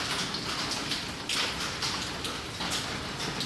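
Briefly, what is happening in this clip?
Raindrops falling on and dripping through tree leaves: a steady hiss with many small, irregular drop ticks.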